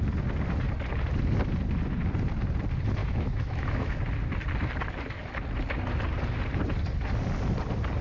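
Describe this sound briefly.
Wind buffeting a helmet camera's microphone during a fast mountain-bike descent, a steady low rumble, with the bike's tyres and frame rattling and knocking over rough dirt and gravel.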